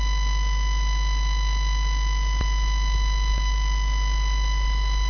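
Steady electrical hum and whine in the recording: a low mains hum with a thin, even high-pitched tone above it, unchanging throughout, and one faint click about two seconds in.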